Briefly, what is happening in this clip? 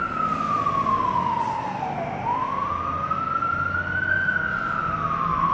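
Fire truck siren in a slow wail.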